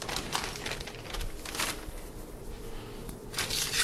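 Plastic food bags crinkling and rustling as they are handled and moved, in short irregular rustles with a louder one near the end.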